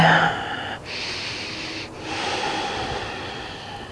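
A woman breathing deeply through a yoga stretch: two long, hissing breaths, one about a second in and the next right after a short pause, each lasting a second and a half or more.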